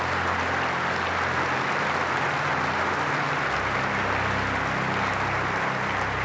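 A large church congregation applauding, steady continuous clapping.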